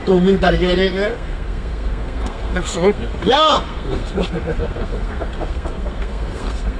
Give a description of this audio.
konversationen wartender taxifahrer an kölns touristenmeile dom - zufalls aufnahmen an wechselnden tagen, soundmap nrw: social ambiences/ listen to the people - in & outdoor nearfield recordings